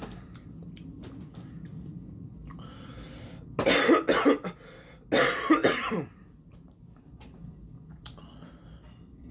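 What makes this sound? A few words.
cough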